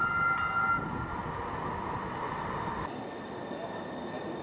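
Link light rail train pulling into the station platform, with a short high signal tone in the first second. The low running rumble drops away about three seconds in as the train comes to a stop.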